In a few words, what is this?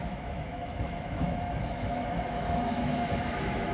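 freight train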